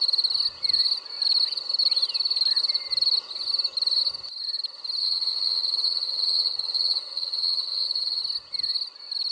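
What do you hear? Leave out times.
Forest insects, cricket-like, chirping in a steady, fast-pulsing high trill.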